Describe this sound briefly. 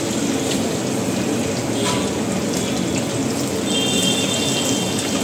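Marinated chicken tikka pieces deep-frying in hot oil in an iron kadhai: a steady sizzle.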